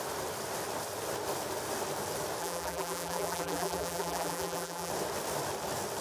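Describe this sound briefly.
Heavy thunderstorm rain falling steadily: a loud, even rush of noise with no breaks.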